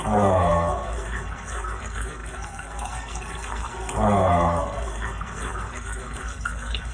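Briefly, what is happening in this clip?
A cocktail poured from a cocktail shaker into a glass, a steady trickling pour whose tone rises slowly as the glass fills.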